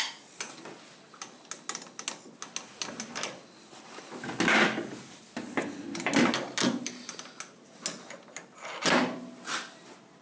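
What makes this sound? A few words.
drill chuck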